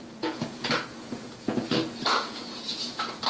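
Makeup containers clattering and clicking as they are handled and picked up, several sharp knocks with the loudest near the end.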